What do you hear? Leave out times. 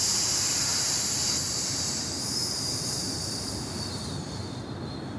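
A woman's short inhale.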